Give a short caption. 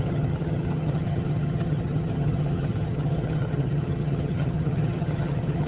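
Engine of a heavy truck loaded with acacia logs, running in a steady low drone as it crawls along a rutted mud track.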